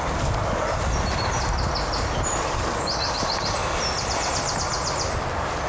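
Footsteps walking through grass with a low rumble on the microphone, while a songbird sings several short, rapid trills in the background, the clearest between about two and a half and five and a half seconds in.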